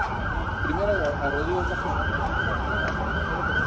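Emergency vehicle siren sounding a fast yelp, about four sweeps a second, with a slower wavering tone beneath it, over steady street traffic noise.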